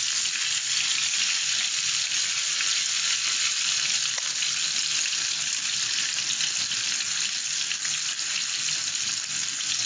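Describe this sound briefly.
Batter-coated chilli bajjis deep-frying in hot oil in a wok, a steady, even sizzle.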